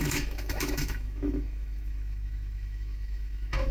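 Sliced onions being swept off a plastic cutting board into a stainless steel pot of oil: a burst of soft scrapes and taps in the first second or so, then one sharp knock near the end.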